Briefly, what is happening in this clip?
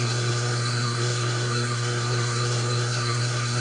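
HFI 3 kW induction heating system running under power while heating a brass faucet joint: a steady low hum with fainter, higher steady tones above it, unchanging throughout.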